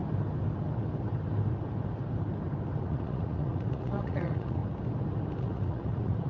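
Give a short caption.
Car cabin noise while driving: a steady low rumble of engine and road.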